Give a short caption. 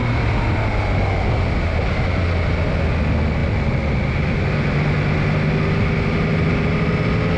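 Motorcycle engine heard from onboard at track speed.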